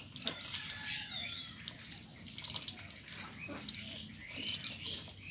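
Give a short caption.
A duck dabbling its bill in a basin of water and feed: quick wet splashing, slurping and clicking.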